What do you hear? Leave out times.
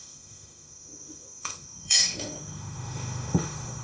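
Steady high chirring of crickets in the background.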